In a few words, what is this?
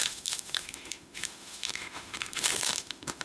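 foil wrapper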